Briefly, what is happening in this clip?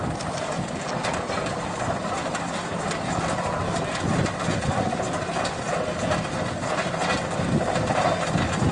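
Case steam traction engine running as it drives slowly along a gravel lane, with a steady mechanical clatter.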